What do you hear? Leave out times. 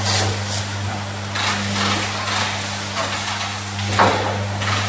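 High-pressure washer lance spraying a truck's tyres and chassis: a steady hiss of spray that swells and fades as the jet moves, over a low steady hum.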